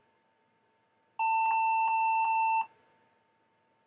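Compaq iPAQ PC's internal speaker giving one steady beep about a second and a half long as the machine goes through its power-on self-test.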